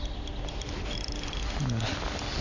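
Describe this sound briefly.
Shimano Soare CI4 2000 spinning reel being cranked to wind in the line, its gears and rotor giving a run of small, quick clicks and ticks.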